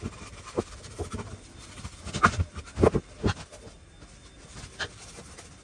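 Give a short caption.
A brush scrubbing over rough wood, with sharp knocks and clatter as wooden pieces are handled and set down on a workbench.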